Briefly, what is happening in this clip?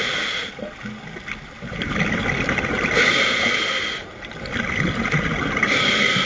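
Scuba diver breathing through a regulator underwater.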